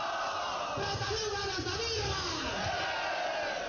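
Large crowd of trail runners shouting and cheering together, many voices held at once.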